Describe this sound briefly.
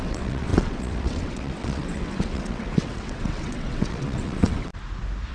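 Footsteps on a stone and gravel trail, an irregular run of short scuffs and clicks over a steady low rumble.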